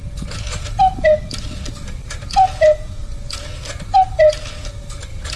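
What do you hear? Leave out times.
Electromechanical cuckoo clock built from Meccano striking the hour.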